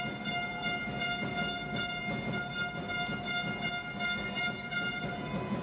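A supporter's horn held on one long steady note, pulsing about three times a second, over general hall noise; the note stops about five seconds in.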